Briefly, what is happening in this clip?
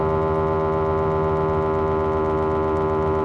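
John Deere 8700 self-propelled forage harvester running, heard from inside its feed-roll throat as the feed rolls turn empty with no crop. It makes a loud, steady mechanical whine of several held tones over a low rumble, with no change in pitch.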